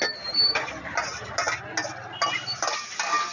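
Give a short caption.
Metal slotted spatula scraping and knocking against a metal wok: an irregular string of sharp clanks, some ringing briefly.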